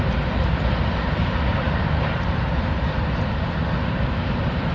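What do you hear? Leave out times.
Norfolk Southern freight train rolling across a steel truss railroad bridge: a steady rumble of diesel locomotives and rail cars, with no horn sounding.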